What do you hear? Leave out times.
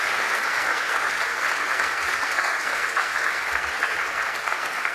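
Audience applauding in a large hall.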